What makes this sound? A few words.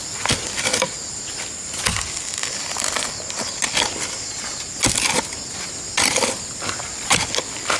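chopping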